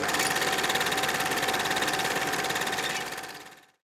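A rapid mechanical buzz or rattle, about a dozen even pulses a second, with a steady tone running through it. It starts abruptly and fades out over the last second.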